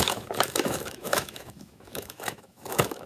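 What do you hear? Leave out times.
Toy packaging being torn open and crinkled by hand while an action figure is unboxed.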